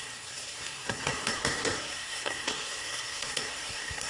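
Garlic chicken stir-fry sizzling in a hot skillet as it is stirred, with sharp clicks and clacks from the tongs and spatula knocking against the pan: a quick cluster about a second in, then more spread out toward the end.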